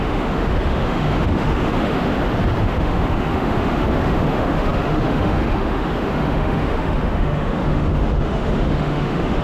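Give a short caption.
Small waves washing onto a sandy beach, with wind buffeting the microphone in a steady low rumble.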